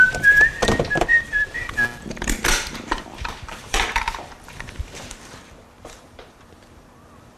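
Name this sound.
whistling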